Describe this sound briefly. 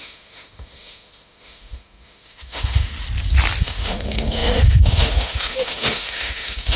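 Footsteps crunching over dry leaves and loose stones on a steep dirt path.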